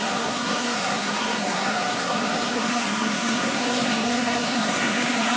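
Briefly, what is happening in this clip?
CK6031B heavy-duty facing lathe running, its spindle turning a large steel drum: a steady machine hum with several constant whining tones from the drive.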